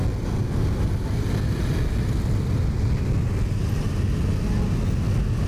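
Many motor scooters running together in a dense, slow-moving convoy: a loud, steady, low rumble of engines and traffic.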